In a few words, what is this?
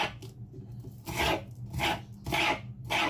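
fork and knife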